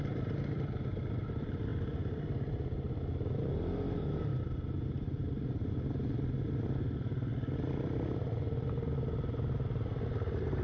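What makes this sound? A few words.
motorcycle engine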